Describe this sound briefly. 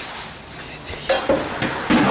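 Plastic wrap and plastic gloves crinkling and rustling as wrapped slabs of meat are handled in a plastic basket. The crinkles come in two busy spells.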